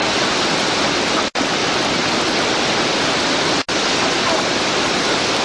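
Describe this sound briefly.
Steady rushing roar of whitewater rapids on a mountain river.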